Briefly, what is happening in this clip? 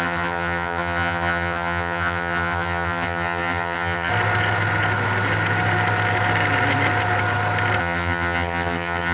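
A 3D printer running: a steady hum and fan whine, with stepper motors underneath that keep changing pitch as they move. A few brief faint clicks come through now and then.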